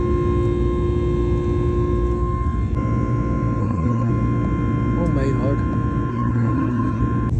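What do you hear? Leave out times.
Airliner cabin noise: a loud, steady rumble of engines and airflow.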